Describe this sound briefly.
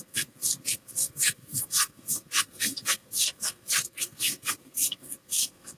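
Baseball trading cards being flicked through one by one.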